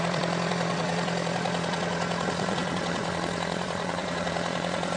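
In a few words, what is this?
backhoe engine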